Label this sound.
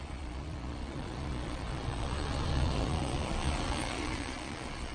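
background noise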